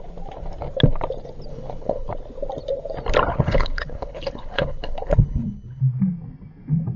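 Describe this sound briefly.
Underwater sound picked up by a diver's camera: water noise that swells and fades irregularly.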